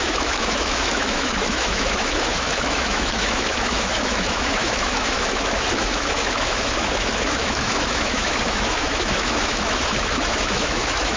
Wuhletal, Biesdorf, Berlin - river Wuhle murmuring water flow
Berlin, Wuhletal, river Wuhle murmuring on various levels and frequencies
(SD702, DPA4060)
Berlin, Germany, 16 April